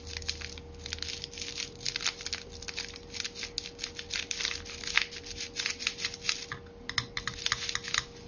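A torn powder sachet crinkling as it is shaken and tapped, pouring powder onto a metal spoon over a mortar: a dense run of small crackles and ticks that thins out about six and a half seconds in.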